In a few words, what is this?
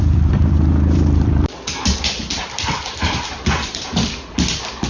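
dog claws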